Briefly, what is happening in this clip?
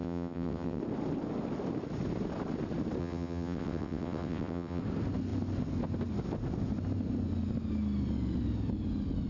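Honda VFR750 motorcycle's V4 engine running at road speed under heavy wind rush over a helmet-mounted camera.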